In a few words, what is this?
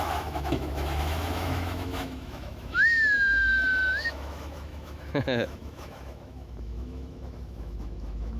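Jeep engine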